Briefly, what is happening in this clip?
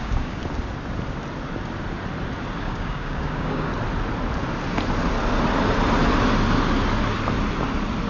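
Street traffic.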